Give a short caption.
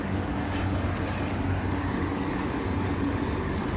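Steady low mechanical hum.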